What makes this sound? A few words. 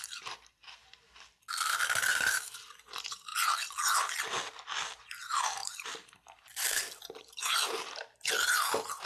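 chewing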